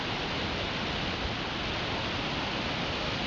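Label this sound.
waterfall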